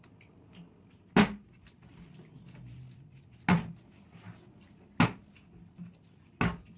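Plastic water bottle tossed and landing on a wooden tabletop, four sharp knocks spaced one to two seconds apart.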